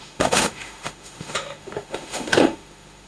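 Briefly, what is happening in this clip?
Lav glass tumblers knocking against each other and against the cardboard dividers of their box as one is pulled out, with cardboard scraping. A few separate clinks and knocks.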